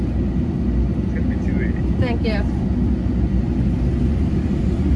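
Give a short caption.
Steady low rumble of an idling vehicle, heard from inside the cab.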